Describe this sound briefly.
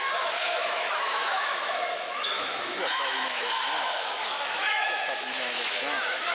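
A basketball bouncing on a hardwood gym floor during a free-throw routine, with the voices of players and spectators echoing around a large gymnasium.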